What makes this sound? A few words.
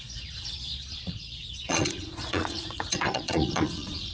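ratchet wrench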